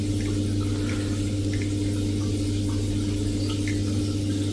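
Steady low hum of aquarium equipment running in the cabinet, with a few faint, scattered drip-like ticks of water.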